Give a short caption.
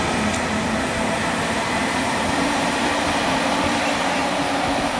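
TGV high-speed train rolling slowly along a station platform, its wheels clicking over the rail joints as the bogies pass, over a steady hum from the running gear and traction equipment.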